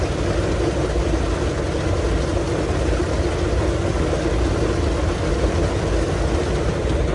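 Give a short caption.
Tubewell discharge: a thick jet of water gushing from the outlet pipe into a concrete tank, with the steady drone of the pump running underneath.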